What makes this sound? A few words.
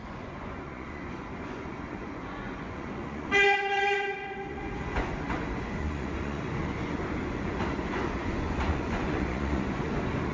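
subway train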